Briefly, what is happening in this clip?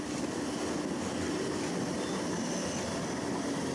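Siemens Combino low-floor tram running along street track, heard from inside the car: a steady rumble of wheels and running gear.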